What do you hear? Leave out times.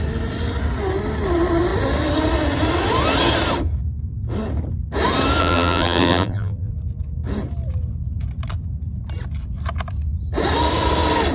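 Brushed electric motor and geared drivetrain of a 1/7-scale Rlaarlo MK-07 RC crawler whining as it climbs in sand with the front diff locked, the pitch rising and falling with the throttle.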